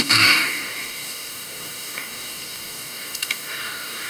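A man's short, breathy vocal sound into a close microphone at the start, then near silence with two faint clicks about three and a half seconds in.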